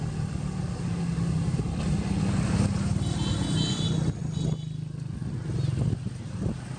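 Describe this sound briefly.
Steady low rumble of passing motor vehicles with faint voices.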